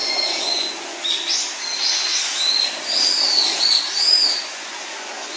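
Birds calling: a run of faint whistled notes that rise and fall, overlapping most thickly around the middle.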